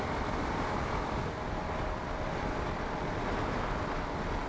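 Motorcycle cruising steadily at highway speed: a constant rush of wind on the microphone mixed with engine and road noise.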